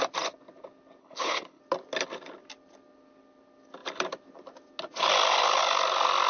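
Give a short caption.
Handheld electric drill drilling holes through small spacer pieces. It runs in several bursts.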